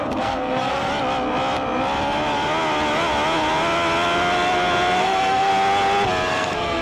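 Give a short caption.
Onboard sound of a racing dwarf car's motorcycle-derived engine at high revs, the pitch climbing steadily.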